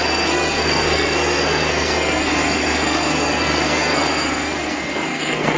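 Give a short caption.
Borewell drilling rig at work: its engine, air compressor and percussive drilling make a loud, steady machine din.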